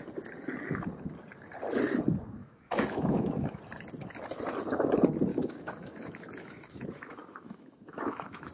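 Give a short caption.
Mountain bike riding over a dirt singletrack.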